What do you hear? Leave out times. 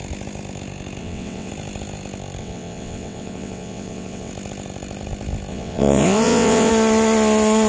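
Chainsaw cutting into the trunk of an ash tree at its base: after a quieter steady stretch.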